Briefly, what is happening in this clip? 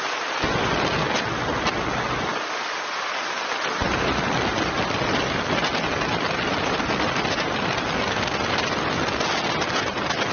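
Heavy wind rushing over the microphone of a camera mounted on a moving motorcycle. It is a loud, steady rush, and its low rumble drops away briefly several times.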